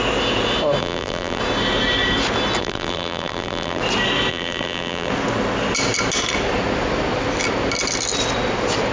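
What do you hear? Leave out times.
Hard 3D-printed plastic pieces handled and set down on a 3D printer's metal bed: a few scattered light clicks and rattles over a steady background hum.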